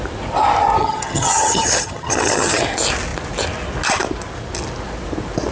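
A person slurping instant noodles: a few loud, hissing slurps in the first three seconds, followed by chewing with a couple of sharp wet mouth clicks.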